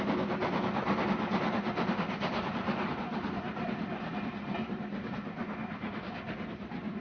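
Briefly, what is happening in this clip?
Steam locomotive hauling a train of coaches, its exhaust beats and the rolling of the wheels on the rails fading steadily as the train draws away into the distance.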